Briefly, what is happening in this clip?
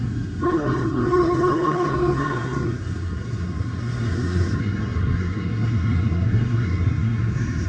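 GE U20C diesel-electric freight locomotive sounding its horn: one long blast, two short ones.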